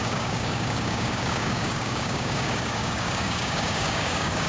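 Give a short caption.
Radial engines of vintage biplanes running at low power as they taxi, a steady low throb whose pitch rises and falls slightly.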